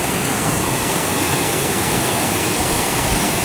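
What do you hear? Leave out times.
Floodwater rushing through a broken earthen embankment: a steady, unbroken sound of fast turbulent water.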